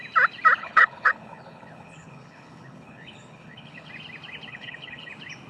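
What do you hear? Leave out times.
Turkey calling.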